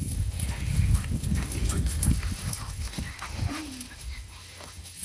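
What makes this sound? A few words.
puppy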